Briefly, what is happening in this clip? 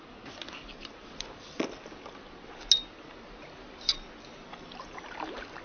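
Water sloshing and splashing softly at the water's edge.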